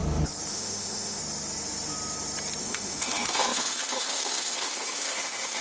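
Road roller's engine running as its steel drum rolls over a plastic toy water gun, crushing it with a crack about two and a half seconds in. A loud hissing noise follows.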